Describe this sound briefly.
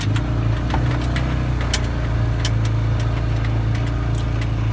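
Side-by-side utility vehicle's engine running steadily as it drives over rough ground, with loose parts rattling and clicking.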